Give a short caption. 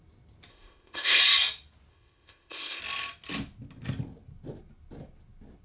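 Workshop handling noise from a long metal bar clamp and a stacked plywood-disc cylinder on a bench.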